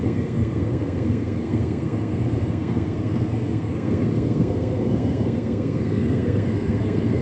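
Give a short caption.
Hotpoint Ultima S-line tumble dryer running its turbo dry cycle, the drum turning and tumbling a load of clothes with a steady low whirring rumble and a faint high whine.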